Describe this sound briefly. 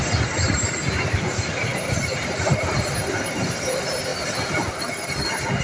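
Indonesian KAI passenger coaches rolling past on the rails: a steady rumble of steel wheels on track, with irregular low knocks as the wheels run over the rail joints.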